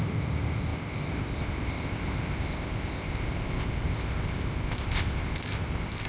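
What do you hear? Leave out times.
Night insects calling: a steady high cricket trill.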